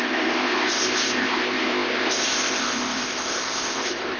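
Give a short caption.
Fuji spray gun spraying a clear finish.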